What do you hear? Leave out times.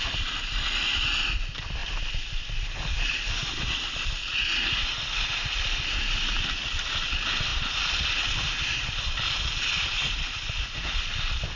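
Skis sliding and scraping over packed snow on a downhill run, a steady hiss, with wind rumbling on the microphone.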